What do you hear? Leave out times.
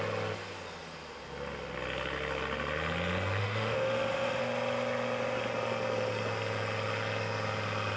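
Off-road buggy's engine revving again and again.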